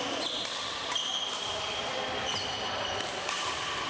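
Badminton doubles rally: rackets smacking the shuttlecock several times, with sneakers squeaking on the court floor, in the echo of a large sports hall.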